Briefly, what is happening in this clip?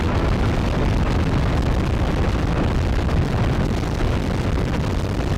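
Car engine and wind noise heard from inside the cabin as the car is driven at speed around a racetrack; a steady, very loud wash that overloads the recording.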